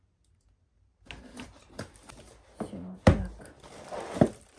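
A small cardboard box being opened and unpacked: scissors clicking and cutting, with cardboard and plastic packaging rustling. It starts about a second in, and there are two sharp knocks, the louder one past the middle and another about a second later.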